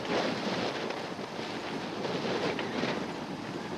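Wind buffeting the microphone at the bow of a sailboat under way: a steady rushing hiss that swells and eases a little.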